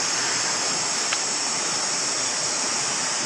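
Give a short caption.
Steady outdoor ambient hiss, strongest in the high range.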